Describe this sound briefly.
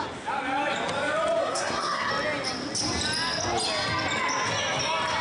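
Basketball dribbled and bouncing on a hardwood gym floor during live play, amid continual shouting and chatter from players, coaches and spectators echoing in the gym.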